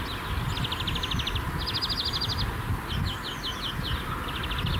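Small songbirds singing: several rapid trills of about half a second and short chirps, varying in pitch, over a low background rumble.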